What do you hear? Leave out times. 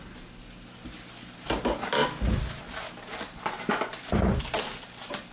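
Plastic cling wrap being pulled off its roll and pressed over a ceramic baking dish.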